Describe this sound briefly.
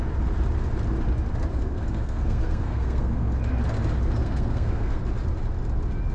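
City bus driving, heard from inside: a steady low engine and drivetrain drone over road noise, with a few light clicks and rattles.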